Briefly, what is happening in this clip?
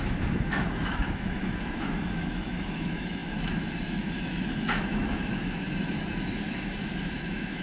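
Container flatcars of a long freight train rolling past: a steady rumble of steel wheels on the rails, with a few sharp clicks as wheels cross rail joints.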